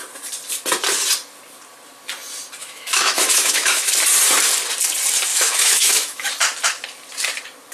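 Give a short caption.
A shipping package being opened and its packing handled: scattered rustles, crinkles and knocks.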